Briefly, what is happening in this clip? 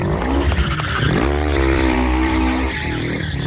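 Quad bike (ATV) engine revving hard.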